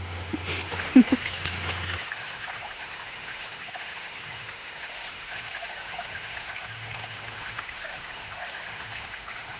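A small woodland brook trickling over stones, a faint, steady rush of running water. There is one short, louder sound about a second in.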